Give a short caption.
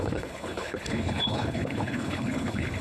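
Small waves lapping and slapping against a boat's hull on choppy water.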